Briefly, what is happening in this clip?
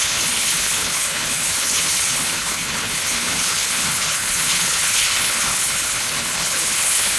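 Puffing Billy narrow-gauge steam locomotive working across a trestle bridge, its exhaust steam giving a steady hiss.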